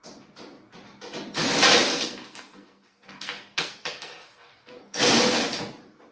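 Cordless driver running in two bursts of about a second each, backing screws out of an oven's sheet-metal back panel, with small clicks and knocks of handling between them.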